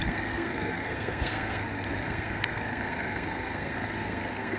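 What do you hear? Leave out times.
Steady outdoor background noise with faint, indistinct voices and small cars driven slowly at a distance.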